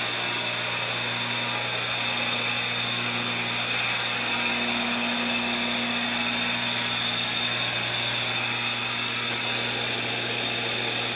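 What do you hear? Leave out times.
An electric air blower running steadily for tank aeration: a constant motor hum with a high whine above it.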